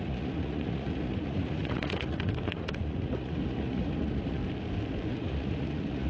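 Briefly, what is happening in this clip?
Heavy rain drumming on a car's roof and windshield, heard from inside the cabin over the steady low rumble of the car and its tyres on the wet road.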